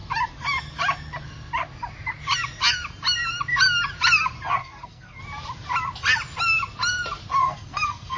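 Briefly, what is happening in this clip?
Newborn puppies whimpering and squealing.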